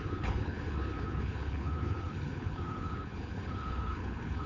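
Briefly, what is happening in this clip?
Heavy earthmoving machinery running.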